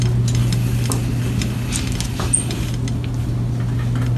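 Shopping cart rolling through a store, with faint scattered rattling ticks over a steady low hum and one brief high chirp about two and a half seconds in.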